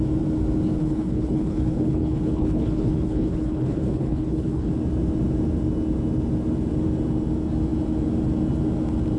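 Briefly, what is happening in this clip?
Steady cabin noise inside a Boeing 737-400 in flight: the constant roar of its CFM56-3 turbofan engines and rushing airflow, with a steady low hum. Heard from a window seat beside the wing.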